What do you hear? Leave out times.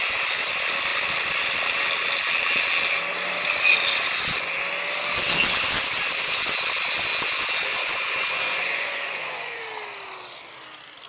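Power tool cutting steel angle iron, loud and high-pitched, in long bursts with short breaks.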